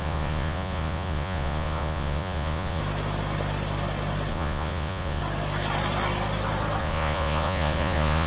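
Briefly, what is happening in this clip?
Robinson R22 Beta helicopter's four-cylinder Lycoming piston engine and rotors running steadily on the ground before takeoff, a steady droning hum of several tones.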